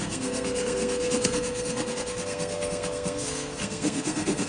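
Orange colored pencil rubbing on paper in soft shading strokes; the strokes come quicker and more distinctly near the end.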